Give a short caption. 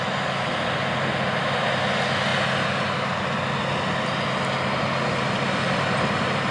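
A Case IH Steiger 620 Quadtrac's six-cylinder diesel engine pulling steadily under heavy load as it drags a nine-shank in-line ripper through hard, dry ground.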